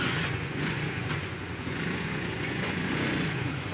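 A small engine running steadily, with a low hum under outdoor noise. The sound cuts out for an instant near the end.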